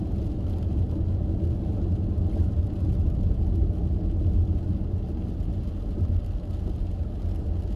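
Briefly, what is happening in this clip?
Steady road and wind noise inside a car driving at freeway speed in rain and strong wind: a loud low rumble of tyres and wind buffeting.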